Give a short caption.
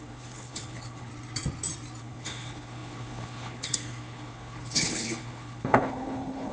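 Small metal parts and wire clicking and clinking as they are handled.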